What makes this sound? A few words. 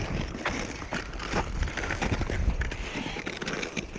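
footsteps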